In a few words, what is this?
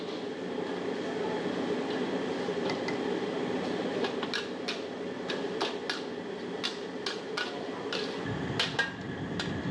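wok spatula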